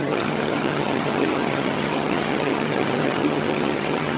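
Small, shallow stream running over rocks close by, a steady sound of flowing water.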